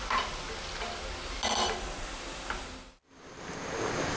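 Wooden spoon stirring thin curry gravy in an aluminium pot, faint, with three short knocks of the spoon against the pot, the second the loudest.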